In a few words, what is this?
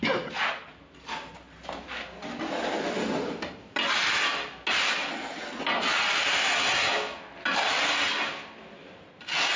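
trowel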